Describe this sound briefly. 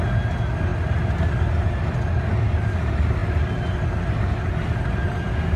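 Steady cabin noise of a car cruising on the highway: a low rumble of engine and tyres on the road, with a faint steady whine above it.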